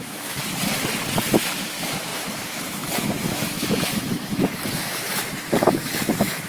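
Wind buffeting the microphone over water rushing and splashing along the hull of a moving boat, in uneven gusts with a few louder surges.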